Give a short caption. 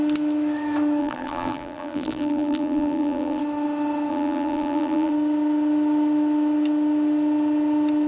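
Steady electric hum of a 100-ton hydraulic press's pump motor.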